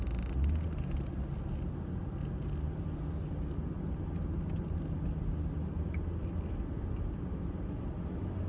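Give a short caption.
Car engine and road rumble heard from inside the cabin while driving.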